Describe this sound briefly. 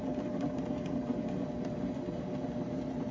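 Commercial stand mixer running steadily, its beater working a thick filling of crumbled cake, dates and walnuts in the steel bowl: an even motor hum with a thin constant tone over it.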